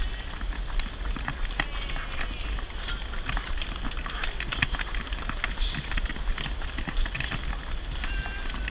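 Thule jogging stroller pushed at a run over paving: a steady crackle of small clicks and rattles from its wheels and frame over a constant low rumble.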